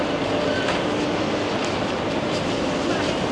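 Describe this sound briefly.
Pedestrian street ambience: a steady rumbling, rattling noise with scattered small clicks and faint passing voices.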